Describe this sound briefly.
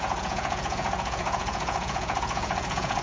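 Diamond T 980's Hercules six-cylinder diesel engine idling steadily.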